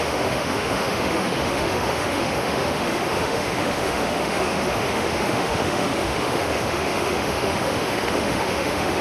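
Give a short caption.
River water flowing steadily: an even, unbroken rushing.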